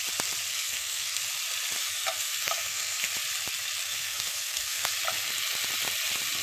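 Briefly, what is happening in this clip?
Chopped onion, garlic and ginger sizzling as they sauté in melted butter in a hot pan: a steady frying hiss with many scattered crackles.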